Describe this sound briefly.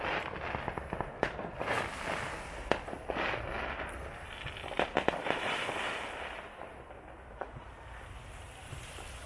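Fireworks display.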